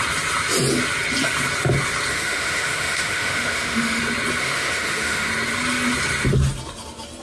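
Bathroom sink tap running in a steady stream, shut off about six and a half seconds in, with a few short knocks and clatters while it runs.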